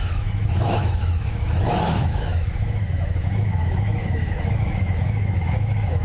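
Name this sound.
motorcycle engine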